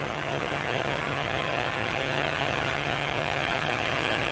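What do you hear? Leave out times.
John Deere 5405 three-cylinder diesel tractor engines running hard under heavy load as two coupled tractors pull against each other, the engine sound building steadily louder.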